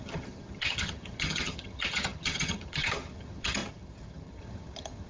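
Typing on a computer keyboard: a run of quick, light key taps, most of them between about a half and three and a half seconds in, as numbers are entered.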